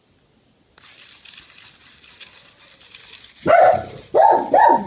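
A pug barking three times in quick succession, short sharp barks that fall in pitch, starting a little past halfway. Before them, a faint scratchy noise.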